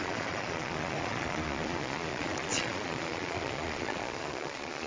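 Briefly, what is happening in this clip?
A river rushing over rocks, with a four-wheel-drive Toyota LandCruiser ute wading through the water.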